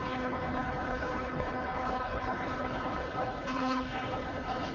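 Lorry air horn sounding steadily over the low running of diesel truck engines, with a brief louder blast near the end.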